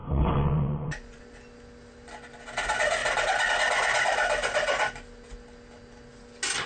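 Coping saw cutting through pine to clear the waste between dovetail pins: a couple of seconds of quick, rasping strokes. A short knock follows near the end.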